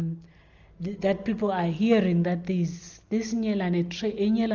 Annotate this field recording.
I had been witnessing Thembi training a group of young dancers upstairs for a while; now we are in Thembi’s office, and the light is fading quickly outside. Somewhere in the emptying building, you can still hear someone practicing, singing… while Thembi beautifully relates many of her experiences as a women artist. Here she describes to me her new production and especially the history it relates…